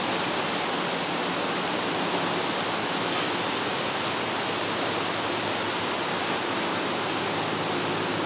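Insects chirping steadily outdoors, one high, even, pulsing trill, over a faint even hiss.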